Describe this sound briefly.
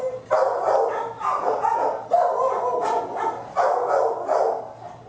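Shelter dogs in their kennels barking almost without pause, several voices overlapping.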